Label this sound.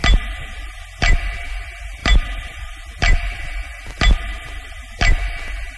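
clock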